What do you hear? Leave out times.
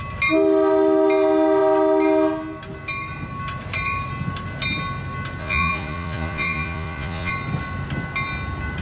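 Metra commuter train's horn sounding the grade-crossing pattern: long, long, short, long, each blast a loud multi-note chord.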